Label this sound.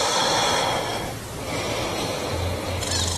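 breathing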